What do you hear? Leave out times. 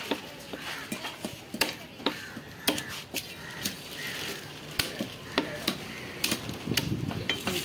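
Large knife chopping trevally into chunks on a wooden log chopping block: repeated sharp chops at irregular intervals, with the blade knocking into the wood.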